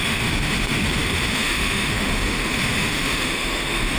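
Steady rush of water and spray along a Hobie 16 catamaran's hull under sail, mixed with wind on the microphone.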